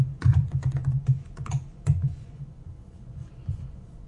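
Typing on a computer keyboard: a quick run of key clicks for about two seconds, then a few scattered clicks and one lone click near the end.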